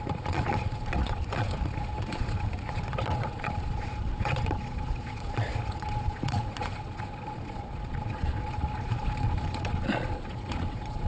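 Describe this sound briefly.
Mountain bike being ridden, heard from a camera on the handlebars.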